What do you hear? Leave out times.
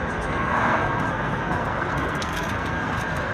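Steady engine and road noise from a moving vehicle, heard from inside the cabin.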